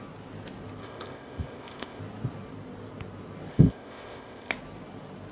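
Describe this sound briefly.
Sparse small clicks and taps of fingers handling the rubber anode cap against the glass of a CRT picture tube.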